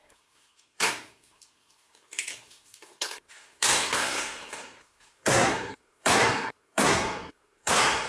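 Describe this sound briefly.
Bearded axe chopping wood on a stump chopping block: a few scattered knocks.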